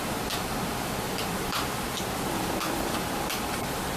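Hands working at an eyeshadow palette's packaging that will not come open: a series of light, irregular clicks and taps, the loudest about halfway through.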